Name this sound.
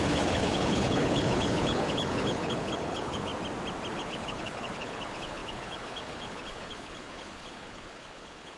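ocean waves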